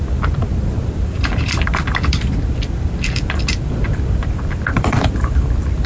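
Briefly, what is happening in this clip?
Cat eating dry kibble.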